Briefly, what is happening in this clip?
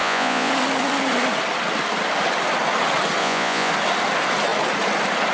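Live-steam miniature Atlantic-type (4-4-2) locomotive running at speed: a loud, steady rush of wheels on rail, exhaust and wind on the microphone.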